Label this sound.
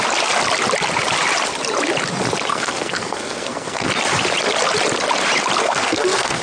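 water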